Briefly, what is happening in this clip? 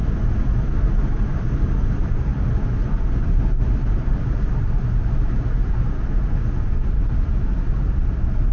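Car road noise: a steady low rumble of engine and tyres from inside the moving car as it drives through a rock tunnel.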